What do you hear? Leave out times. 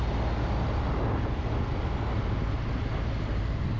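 Heavy semi-trailer truck driving past at close range: deep diesel engine rumble and tyre noise on the road, over steady traffic noise.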